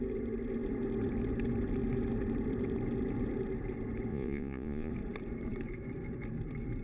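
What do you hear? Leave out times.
Xiaomi M365 Pro electric scooter riding along a street, with heavy wind rumble on the microphone and road noise.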